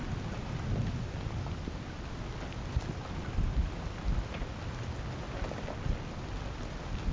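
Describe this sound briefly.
Steady rain falling in a forest, with scattered close drops ticking.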